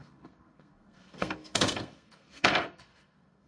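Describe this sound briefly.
A few hard knocks and clunks.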